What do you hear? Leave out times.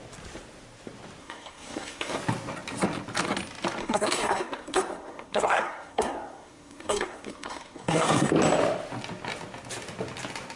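Thumb screws and wing nuts being worked loose by hand on a Kaivac 1750 cleaning machine, with small metallic clicks, taps and clatter, and a handful of louder knocks as the plastic control box and hoses are handled.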